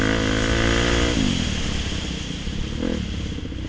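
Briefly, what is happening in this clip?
Dirt bike engine under way, its revs climbing and dropping back again and again as the throttle is worked and the gears change, with brief lulls when the throttle is shut off.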